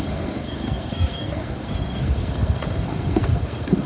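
Low, irregular rumble of wind buffeting the microphone outdoors, with a faint thin high tone coming and going.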